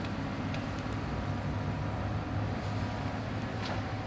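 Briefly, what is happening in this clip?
Steady drone of heavy diesel construction machinery running, with a few faint knocks.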